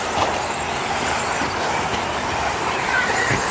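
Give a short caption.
Radio-controlled 2WD buggies racing round a track: a steady mechanical noise with a few brief rising whines now and then as the cars accelerate.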